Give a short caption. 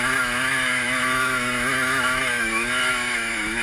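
Honda CR250 two-stroke dirt bike engine pulling hard up a steep climb, its pitch rising and falling with the throttle.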